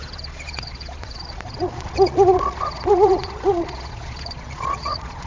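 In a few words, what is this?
owl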